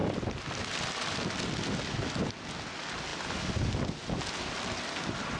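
Strong, gusty wind blowing over the microphone, rushing and buffeting in uneven surges.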